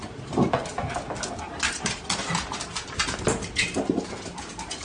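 Small Pomeranian-type dogs moving about, their claws clicking quickly on hard stairs and floor, with a few short whimpers.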